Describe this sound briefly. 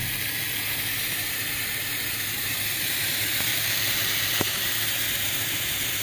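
Steady background hiss with a low hum and a few faint ticks.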